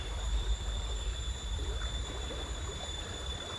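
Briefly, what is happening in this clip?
Shallow river running steadily over rocks.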